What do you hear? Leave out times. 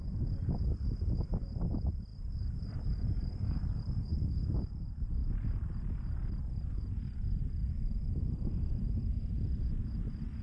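Wind buffeting the microphone in a steady low rumble, with a continuous high-pitched trill of insects in the grass underneath it.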